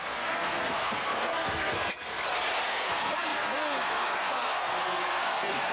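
Large arena crowd noise, many voices cheering and shouting at once, with a basketball being dribbled on a hardwood court.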